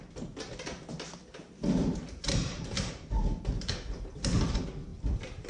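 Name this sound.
scooter kickstart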